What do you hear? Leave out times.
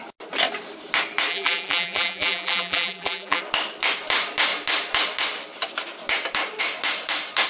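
Hammer blows forging a piece of suspension coil spring steel.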